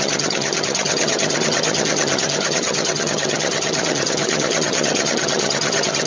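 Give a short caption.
Nine-needle Feiyue commercial embroidery machine running steadily, its needle bar stitching at a fast, even rate.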